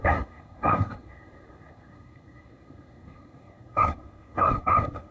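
A dog barking in short single barks: two about a second apart, then a pause, then a quicker run of about five near the end.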